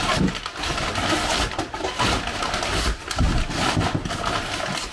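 Crumpled brown kraft packing paper rustling and crinkling in irregular handfuls as it is handled and pulled out of a cardboard shipping box.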